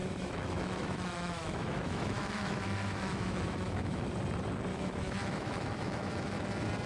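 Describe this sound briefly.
Toro 48-inch zero-turn mower engine running steadily under load while mowing.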